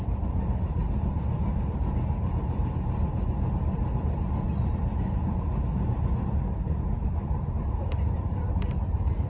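Tyne and Wear Metro Class 994 Metrocar running at speed, heard from inside the car as a steady low rumble of wheels and traction. Two short sharp clicks come near the end.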